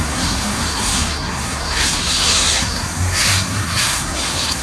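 Cricket chirping steadily, a short high chirp about twice a second, with a few brief rustles.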